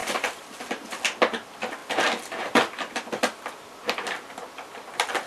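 Thin plastic shopping bags crinkling and rustling in irregular bursts as two cats root around in them and paw at them.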